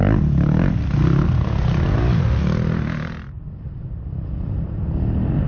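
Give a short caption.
Dirt bike engines revving up and down as riders pass in turn.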